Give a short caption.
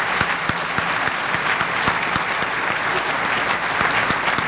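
Audience applauding.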